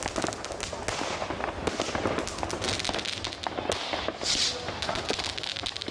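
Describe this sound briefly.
Many fireworks and firecrackers going off across a town: a dense, continuous crackle of bangs.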